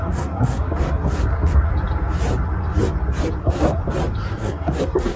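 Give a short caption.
Fingers rubbing and pressing painter's masking tape down onto a car's rear fender panel, a run of short scratchy rubbing strokes over a steady low hum.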